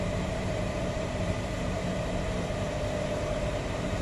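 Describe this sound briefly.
Steady hum of an industrial sewing machine's motor left running while the machine is stopped, with a couple of faint clicks.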